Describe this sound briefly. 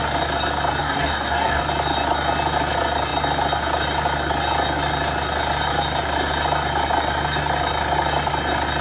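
Truck-mounted borewell drilling rig running steadily while it drills, its engine and air-flushing system blowing wet cuttings out of the hole. A constant dense mechanical noise with a low drone and a regular pulsing beat.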